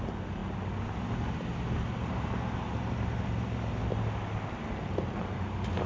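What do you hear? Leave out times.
2022 Chevrolet Silverado ZR2's 6.2-litre V8 running low and steady as the truck crawls up a rocky trail.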